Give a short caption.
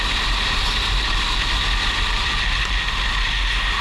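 Racing kart engine running under load, heard from the kart itself, with steady wind rumble on the onboard camera's microphone.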